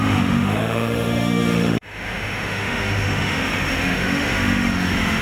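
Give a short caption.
Motorcycle engine running while riding in road traffic, its pitch rising and falling with the throttle over a steady rush of wind and road noise.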